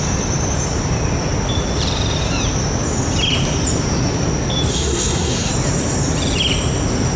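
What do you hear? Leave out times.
Tropical forest ambience: continuous high-pitched insect buzzing in two steady tones.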